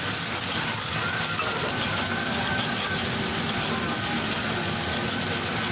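Takoyaki batter sizzling and bubbling in a takoyaki griddle, with metal-tipped picks clicking and scraping against the pan as the balls are turned. A thin steady whine runs underneath.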